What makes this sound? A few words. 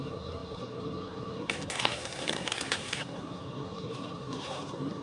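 arc welder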